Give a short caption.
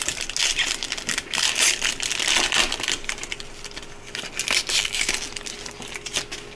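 Foil wrapper of a Panini Prizm trading-card pack crinkling and tearing as it is ripped open by hand.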